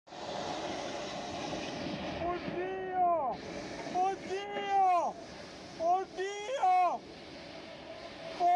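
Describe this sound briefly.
Heavy rain pouring steadily, with a person's voice crying out over it again and again in loud, drawn-out shouts that rise and fall in pitch.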